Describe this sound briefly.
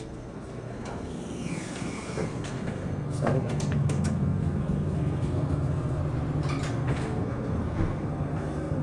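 Modernized traction elevator.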